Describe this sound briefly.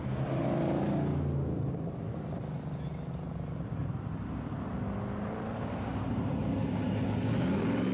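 Cars and hot rods driving past one after another with their engines running.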